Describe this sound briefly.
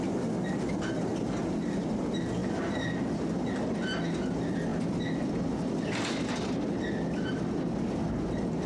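Train running on rails.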